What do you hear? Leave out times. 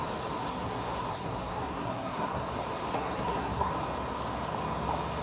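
Heavy downpour: a steady hiss of rain with many individual large drops clicking and pattering on nearby surfaces.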